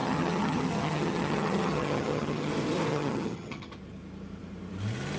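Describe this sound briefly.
Land Rover Discovery's V8 engine revving under load as it pushes through deep mud, with a loud rush of noise from the wheels churning the mud.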